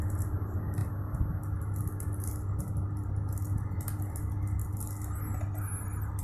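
Steady low electrical hum and hiss, with faint, irregular clicks from a computer keyboard as a password is typed.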